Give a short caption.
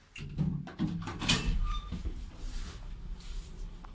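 ZREMB passenger lift.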